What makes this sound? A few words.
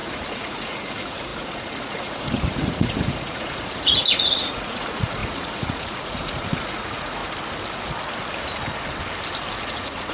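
countryside ambience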